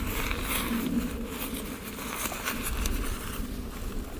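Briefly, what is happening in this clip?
Nylon stuff sack rustling and crinkling in short bursts as it is squeezed and rolled tight by hand, over a low rumble.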